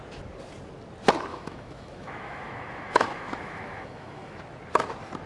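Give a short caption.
A run of tennis serves.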